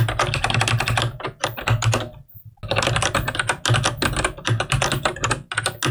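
Fast typing on a computer keyboard, a rapid run of keystroke clicks with a pause of about half a second near the middle.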